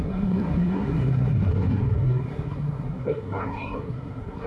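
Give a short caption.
A domestic cat meowing in short, rising calls.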